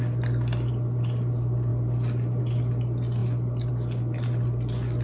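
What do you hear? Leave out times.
Seasoned popcorn being tossed and stirred with a knife in a stainless steel mixing bowl: a run of light, irregular crunches and rustles over a steady low hum.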